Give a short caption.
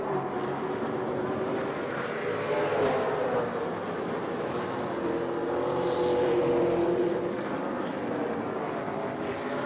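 Several late model race cars running laps on an oval, their engines rising and falling in pitch as they accelerate and lift through the turns.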